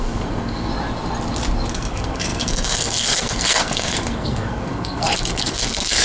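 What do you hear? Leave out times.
Foil wrappers of Topps Chrome baseball card packs being torn open and crinkled by hand, in several short bursts.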